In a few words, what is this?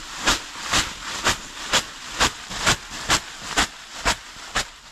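bath broom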